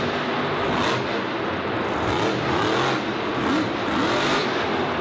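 Dragon monster truck's engine revving hard in repeated surges, the pitch rising and falling about once a second.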